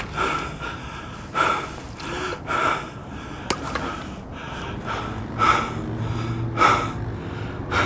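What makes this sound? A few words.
breathing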